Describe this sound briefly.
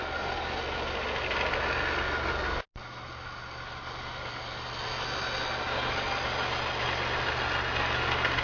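Lima O-scale (1:45) model train running along its track: steady whir of the electric motor and rattle of the wheels on the rails, getting louder as the train approaches.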